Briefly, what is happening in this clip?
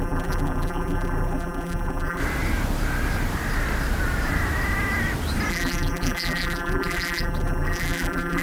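Wild birds calling: high, falling trills now and then and warbling phrases.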